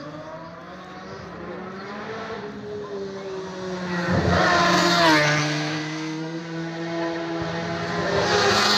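Senior TT racing superbikes going past at full throttle, two loud passes, one about four and a half seconds in and another about eight and a half seconds in. Each engine note climbs as the bike approaches and drops sharply as it goes by.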